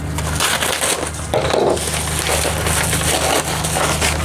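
Yellow padded bubble mailer being slit open and rummaged through: a run of irregular crinkling, scraping and tearing noises as the envelope is handled.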